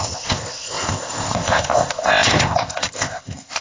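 Handling noise around a car's door and seat: scattered small mechanical clicks and rustles, with a louder rustling scrape a little past halfway.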